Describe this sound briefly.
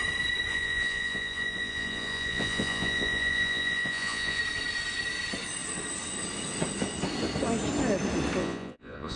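Great Western Railway Hitachi intercity train running along the platform with a steady rumble and whine.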